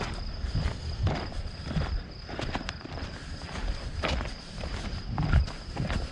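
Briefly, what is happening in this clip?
Footsteps of two or three people walking on a dirt track, an irregular run of scuffs and crunches. Crickets trill steadily and thinly underneath.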